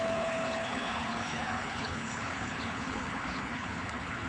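Radio-controlled Extra 330L model plane's motor droning high overhead, a steady whine that slides slightly lower and fades out about two seconds in, under a steady hiss.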